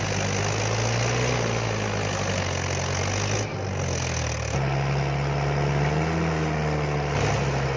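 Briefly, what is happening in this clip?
Mahindra 575 DI tractor's four-cylinder diesel engine labouring under the load of an overloaded soil trailer on a slope, its pitch rising and falling over and over.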